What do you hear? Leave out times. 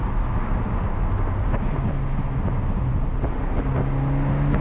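Rover K-series engine from a Lotus Elise, swapped into a Rover Metro, running under load and heard from inside the cabin over road and wind noise. Its pitch steps up and down several times.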